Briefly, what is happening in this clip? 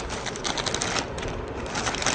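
Plastic courier mailer bags crinkling and rustling as they are handled, in irregular scattered bursts.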